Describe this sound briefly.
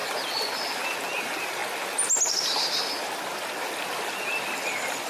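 Steady rush of running water, with birds calling.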